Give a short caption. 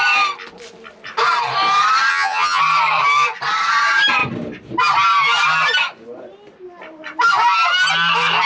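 A flock of white domestic geese honking over and over in loud, rapid runs of calls.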